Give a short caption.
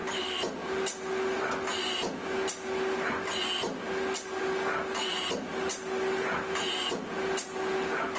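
Tool turret of a 2010 Mazak Quick Turn Nexus 200-II CNC lathe indexing from station to station.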